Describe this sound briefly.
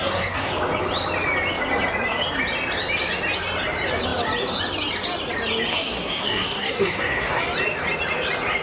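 White-rumped shama singing a long, fast, varied run of whistles and rapid chirping notes, steady throughout, over a low background din.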